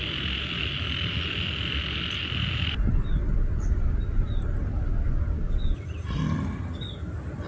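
Three short animal sound clips in a row. First a dense frog chorus with a steady high trilling hum for about three seconds. It cuts suddenly to a loud, deep, low rumbling roar for about three seconds, then a lower, quieter growl near the end.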